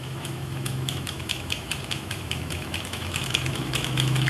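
Small plastic sachet of ground pepper being shaken and tapped, making irregular light clicks and crinkles, several a second. A faint steady low hum runs underneath.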